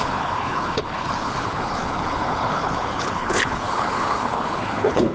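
The car trunk's carpeted floor cover being handled: a sharp click about half a second in, then a couple of dull knocks later, over a steady hiss of background noise.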